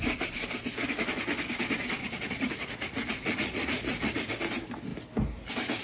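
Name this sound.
shoe brush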